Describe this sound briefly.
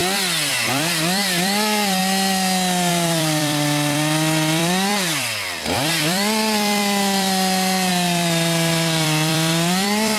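Husqvarna 576 XP chainsaw, a 73.5 cc two-stroke, bucking dry acacia logs into firewood rounds. Four cuts in a row: the engine pitch sags under load through each cut and rises back to full revs as the chain breaks through.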